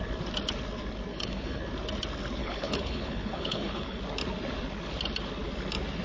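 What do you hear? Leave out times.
Kayak moving on open sea: steady water wash and wind rumble on the microphone.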